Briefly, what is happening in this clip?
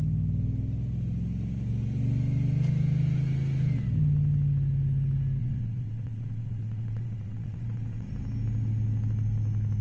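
Supercharged Ram pickup's Hemi V8 with a TorqStorm centrifugal supercharger, heard from inside the cab while pulling away and cruising at low speed. The engine note rises and falls several times as it accelerates and shifts.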